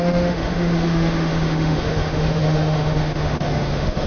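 Sport bike's inline-four engine running at steady cruising revs, heard from the rider's seat with wind rushing over the microphone. The engine note eases a little lower partway through and again near the end as the rider rolls off the throttle.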